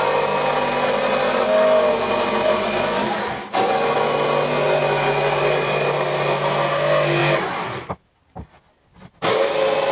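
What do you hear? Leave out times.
Electric jigsaw cutting a pine board along a curve.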